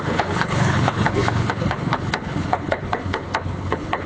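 Chef's knife mincing garlic on a wooden cutting board: quick, even chops at about four a second.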